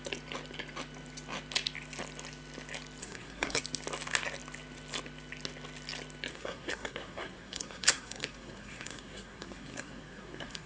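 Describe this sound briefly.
Close-up eating sounds: a person biting and chewing chicken with wet mouth clicks and crunches in scattered clusters.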